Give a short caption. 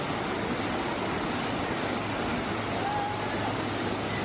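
Water pouring down a tall artificial rock waterfall into a rapids-ride channel: a loud, steady rush of splashing water.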